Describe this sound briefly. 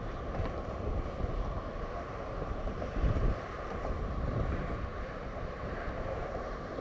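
Steady rush of car traffic passing on the bridge roadway, with low rumble from wind on the microphone.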